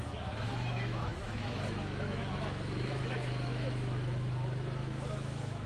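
Voices of passers-by talking on a busy pedestrian street, over a steady low mechanical drone that grows stronger about halfway through.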